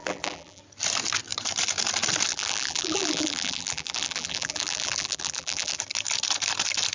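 Plastic wrapper of a wafer-roll candy pack crinkling and crackling continuously as it is handled in the hands, after two sharp clicks at the very start.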